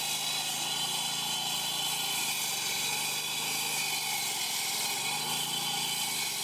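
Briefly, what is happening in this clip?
Walk-behind asphalt road saw cutting through a road surface: its small petrol engine runs steadily under load while the blade grinds through the asphalt with a high, even grinding sound.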